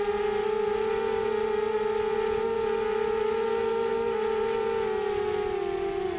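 FPV mini quadcopter's motors and propellers whining at a steady pitch, heard close up from the onboard camera, with the pitch sagging slightly near the end.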